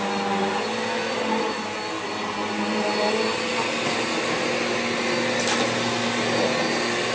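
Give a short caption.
Bissell PowerForce Helix (12B1) bagless upright vacuum with its 10-amp motor running steadily, a constant motor whine with airflow rush.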